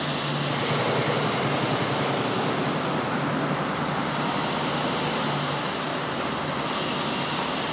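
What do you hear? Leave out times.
Steady hum and hiss of warehouse machinery, a forklift and a pallet shuttle at work.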